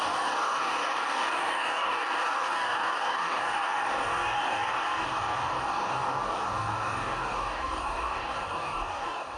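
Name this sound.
RC model engine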